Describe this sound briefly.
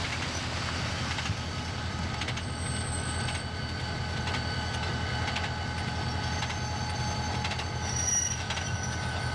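Chicago & North Western diesel locomotives running past.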